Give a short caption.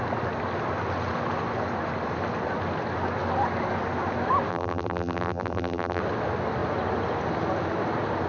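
Calm sea washing against a rocky shore, a steady wash of water.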